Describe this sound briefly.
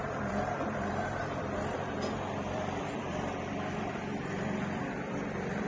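Diesel engines of a JCB 3DX backhoe loader and an Eicher tractor running steadily.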